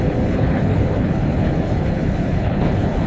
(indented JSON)
{
  "title": "Rumelange, Luxembourg - Industrial train",
  "date": "2015-05-24 20:35:00",
  "description": "Filling an entire train with cement. The train conductor was saying very bad words !",
  "latitude": "49.47",
  "longitude": "6.01",
  "altitude": "320",
  "timezone": "Europe/Luxembourg"
}